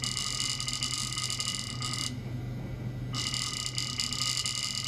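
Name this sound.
ultrasonic vibration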